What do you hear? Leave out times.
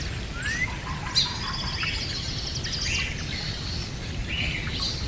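A flock of pet parrots chattering, with many short chirps, whistles and calls overlapping one after another, over a steady low background rumble.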